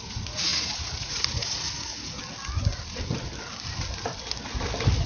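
Water sprinkled onto catfish on a wire grill over burning charcoal, hissing loudest for about a second starting half a second in, then sizzling more faintly.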